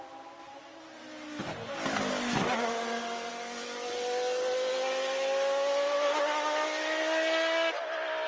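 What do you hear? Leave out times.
The Lola T92/10 Group C car's 3.5-litre naturally aspirated Judd GV10 V10 at full throttle.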